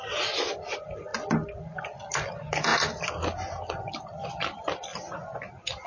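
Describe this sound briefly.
Close-miked chewing and wet mouth sounds of eating a beef kabab, with many short clicks and smacks, over a faint steady hum.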